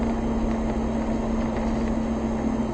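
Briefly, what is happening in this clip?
Car engine and tyre noise heard from inside the cabin while driving steadily along a paved road: a low, even hum with rumble beneath.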